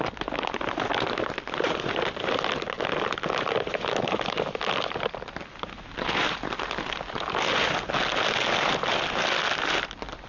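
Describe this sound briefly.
Camping gear being handled and packed up, rustling and crinkling in uneven bursts.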